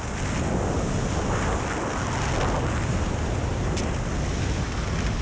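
Wind buffeting a head-mounted camera's microphone during a parachute canopy descent: a loud, steady rush of air, strongest in the deep low end.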